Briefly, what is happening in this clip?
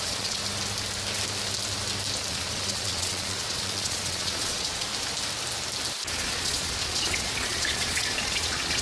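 Heavy rain pouring down, a steady even hiss of drops on glass and hard surfaces.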